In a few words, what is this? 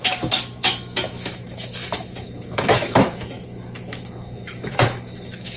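refrigerator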